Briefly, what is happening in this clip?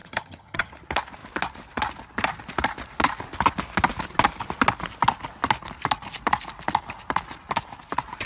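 Horse's hooves clip-clopping on asphalt at a brisk trot.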